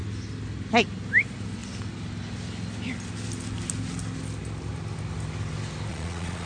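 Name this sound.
human voice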